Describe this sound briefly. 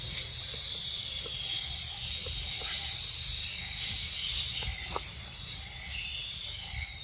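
Insects droning steadily in the surrounding vegetation, a high, even buzz in two pitches, over a low rumble and a few faint soft ticks.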